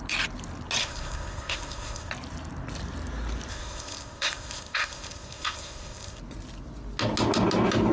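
A spoon stirring thick chili con carne in a steaming cast-iron Dutch oven, with a low sizzle from the simmering pot and separate knocks and scrapes of the spoon against the iron. About seven and a half seconds in comes a quick run of louder knocks and scraping.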